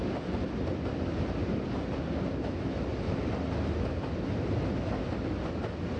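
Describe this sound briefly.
Freight train wagons rolling past close by.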